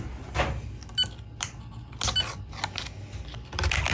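Clear protective plastic film crinkling and crackling as it is peeled off a laser engraver's control-panel touchscreen. A few scattered light clicks come first, and the crackling is thickest near the end.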